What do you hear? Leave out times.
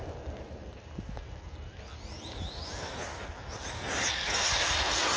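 Arrma Outcast 6S RC monster truck's brushless electric motor whining in repeated bursts as the truck accelerates and lets off, the pitch gliding up and down, under a steady low wind rumble on the microphone.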